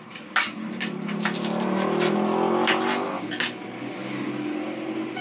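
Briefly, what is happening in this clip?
Kitchen knife and dishes clinking and knocking against a plastic cutting board and plate during food preparation.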